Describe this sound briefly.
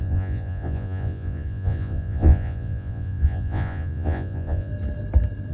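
Whisk stirring a thick, creamy mixture in a stainless steel bowl: wet squelching with irregular knocks of the whisk against the bowl.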